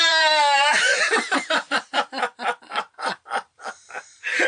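A woman laughing hard: a long high-pitched shriek of laughter for about a second, then a run of short rhythmic 'ha' bursts, about four a second, that tail off near the end.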